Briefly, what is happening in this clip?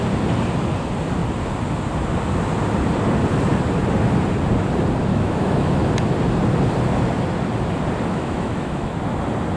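Steady, loud rumbling noise of wind buffeting the microphone, mixed with the jet engines of a Boeing 737 MAX 8 running at low taxi power.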